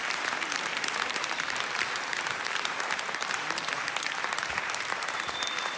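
Concert audience applauding: steady, dense clapping from a large crowd.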